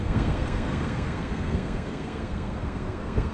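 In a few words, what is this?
wind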